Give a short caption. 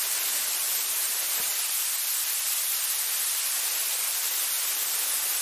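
Freefall wind rushing over the camera microphone, loud and steady.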